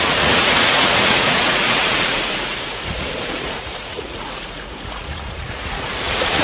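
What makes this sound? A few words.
ocean waves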